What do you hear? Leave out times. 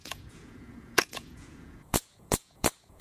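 Smith & Wesson M&P 15-22 semi-automatic .22 LR rifle firing through a sound moderator.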